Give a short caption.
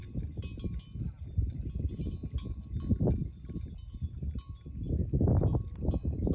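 Zebu cattle in a field.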